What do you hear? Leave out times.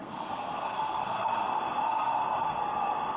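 A man's long, slow, audible exhale.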